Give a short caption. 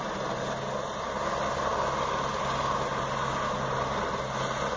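Helicopter running on the ground, its engine and rotor making a steady noise.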